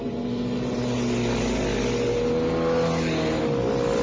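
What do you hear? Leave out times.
Motorcycles riding hard through a bend one after another, their loud engine notes holding and shifting in pitch.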